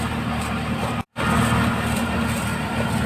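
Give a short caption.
Engine of a three-wheeled auto-rickshaw running steadily on the road, heard from inside its cab as a constant low drone.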